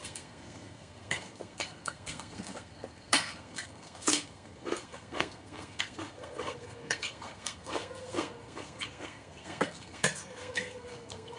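Eating at close range: chewing and mouth smacks on pasta, with irregular sharp clicks of spoons against steel bowls.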